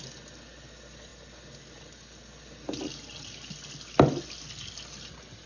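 Water running from a kitchen tap into emptied glass Alfredo sauce jars, to rinse out the leftover sauce. There are a few knocks, the loudest about halfway through.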